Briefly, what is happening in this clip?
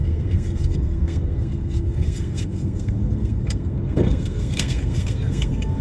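Steady low rumble of an SUV's engine and road noise heard inside the cabin, with scattered light clicks and knocks.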